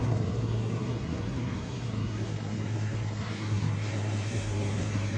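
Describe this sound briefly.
Steady traffic noise: a low motor hum with a hiss over it.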